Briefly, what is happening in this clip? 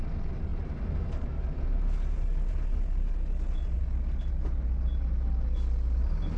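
Volvo B7RLE bus's rear-mounted diesel engine heard from inside the passenger cabin as the bus pulls away and drives, with a heavy low rumble and engine pitch rising and falling through the gear changes.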